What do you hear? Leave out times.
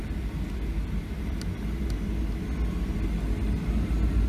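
Boeing 737-700's engines spooling up for takeoff, heard from inside the cabin: a deep rumble that grows steadily louder.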